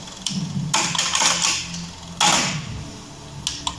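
Sharp mechanical clicks and clacks from an AIWA AD-WX929 cassette deck's transport buttons and tape mechanism as it is operated: a few single clicks, a quick cluster, and one louder clack with a short ring, over a faint low hum.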